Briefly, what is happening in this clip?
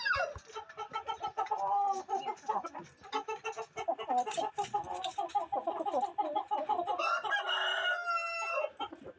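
A flock of chickens clucking busily and continuously.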